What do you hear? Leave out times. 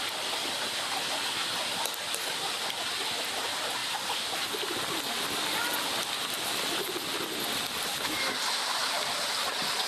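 Steady rush of water, even and unbroken, with faint short warbling tones over it.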